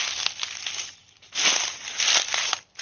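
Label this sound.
footsteps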